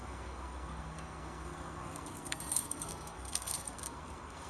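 Car keys jangling: a cluster of metallic chinks from a little past two seconds in to nearly four, loudest near the start of the cluster, over a steady low rumble.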